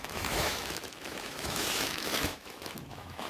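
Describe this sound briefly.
Plastic carry bag and plastic-wrapped clothes crinkling and rustling irregularly as the clothes are pulled out and handled.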